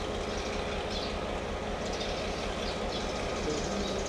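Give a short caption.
Diesel-hauled train standing at a platform, a steady low idling hum.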